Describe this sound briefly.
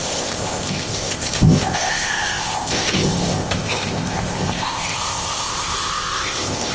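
Kitchen tap running into a stainless steel sink, the stream splashing over a flannel coffee filter cloth as it is rinsed by hand.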